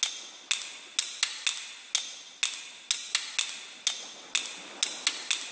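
Small hard plastic LEGO pieces clicking and clacking as they are picked up and pressed onto the model: a string of sharp, uneven clicks, about three a second.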